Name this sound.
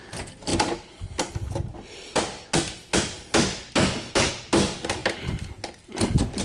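hammer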